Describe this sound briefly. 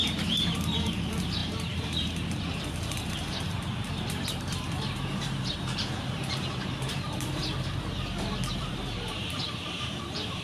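Chickens clucking and small birds chirping in the background.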